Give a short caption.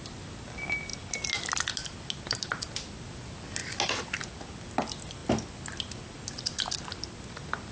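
Serving ladle scooping wet chili beans out of an electric pressure cooker's metal inner pot into a glass bowl: scattered clinks, knocks and scrapes with soft squishes of the beans.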